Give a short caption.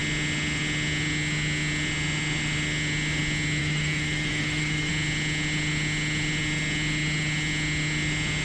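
Electric motor and propeller of a Slowstick model plane heard from on board in flight.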